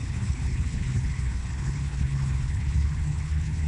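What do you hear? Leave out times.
Water cascading over a low wall of stacked stones and splashing into a foaming pool.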